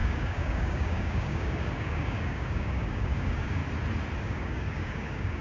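Graphite pencil shading on paper: a steady, scratchy hiss of the lead rubbing back and forth as a dark tone is built up.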